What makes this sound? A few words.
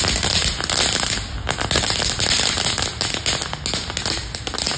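firework fountain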